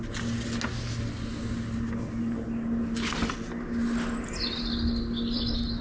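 Paper instruction leaflet being handled and its pages turned, with two short rustles. A bird chirps and warbles briefly near the end, over a faint steady hum.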